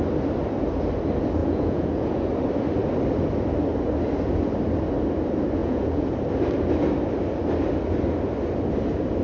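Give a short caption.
Metro train running at speed between stations, heard from inside the passenger car: a steady, loud rumble of wheels and motors.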